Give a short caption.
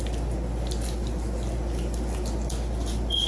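Hands rubbing yellow mustard over raw beef ribs on a tray: faint wet squishing with small scattered clicks over a steady low hum.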